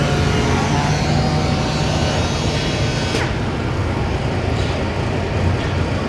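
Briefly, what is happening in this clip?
Robot-held rectangular 3x4 orbital sander with a foam abrasive pad sanding an MDF cabinet-door panel, a steady hum and rush with the dust-extraction vacuum running.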